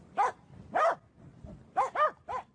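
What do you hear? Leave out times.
Corgi barking: about fifteen short, high-pitched barks in uneven groups of one to three.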